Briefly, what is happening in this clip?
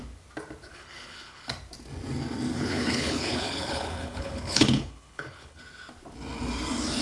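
Kitchen knife blade being drawn against the abrasive of a guided knife sharpener.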